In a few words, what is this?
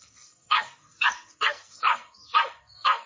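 dog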